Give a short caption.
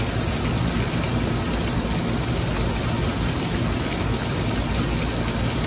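Curry-coated red snapper pieces frying in hot corn oil in a metal pot: a steady sizzle.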